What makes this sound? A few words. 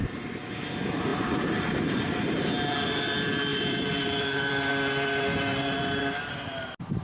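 engine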